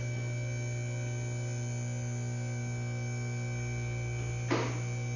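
Two-post car lift's electric hydraulic pump motor running with a steady hum while it raises a car. A brief noise cuts in near the end.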